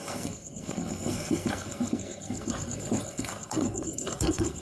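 Footsteps and rustling on dirt and weeds as people walk between graves, with a few sharp knocks or clicks near the end, the loudest about four seconds in. A steady high pulsing tone runs underneath.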